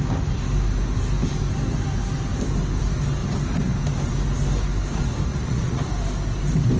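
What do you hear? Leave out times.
A steady low mechanical hum runs throughout.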